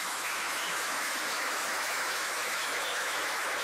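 Audience applauding, a loud, steady clapping from many hands.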